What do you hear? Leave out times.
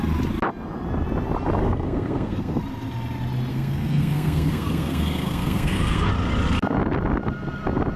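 Vehicle running along a road, heard from on board: steady engine and road noise.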